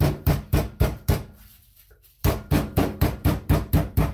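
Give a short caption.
Rolling pin pounding chicken flat through plastic wrap on a cutting board.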